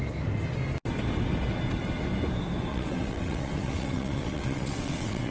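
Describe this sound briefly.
A vehicle driving slowly along a rough dirt forest trail, heard from inside the cab: a steady low rumble of engine and tyres.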